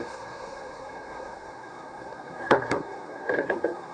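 A few sharp clicks and small metallic knocks as a hand takes hold of a machined steel cylinder block and the expanding mandrel it is mounted on: two clicks near the middle, then a short cluster of knocks. A steady hum runs underneath.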